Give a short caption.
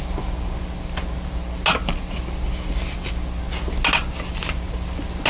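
Hands handling a foam-rubber sheet and craft tools on a newspaper-covered table.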